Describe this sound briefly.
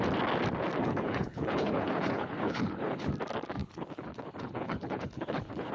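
Wind buffeting the microphone of a camera carried aloft on a kite: loud, steady wind noise full of crackles and rattles.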